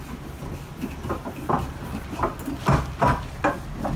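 Short clicks and knocks of the bed base's short metal legs against its steel frame as they are screwed in by hand, light taps at first and the loudest knocks close together about three seconds in.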